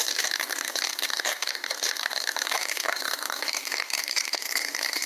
Bogart Hall, Ithaca, NY, USA - Icicle Drip (Omindirectional)
Dripping Icicles by Bogart Hall. Recorded with an Omnidirectional mic that was shielded from the water by cold hands.